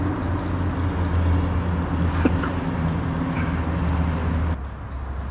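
Road traffic: a steady, low engine drone with a rushing hiss from passing vehicles, which drops away suddenly near the end.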